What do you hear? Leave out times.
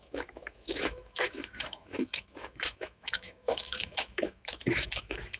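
A person chewing and crunching food close to the microphone: many short, sharp crunches and wet mouth clicks, irregular throughout.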